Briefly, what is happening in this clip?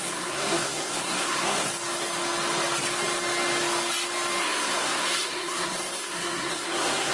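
Vacuum cleaner running with its hose in a wood cook stove's soot cleanout.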